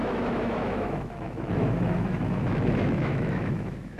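Air-raid rumbling of distant explosions, swelling and fading, then a sudden loud bomb blast near the end.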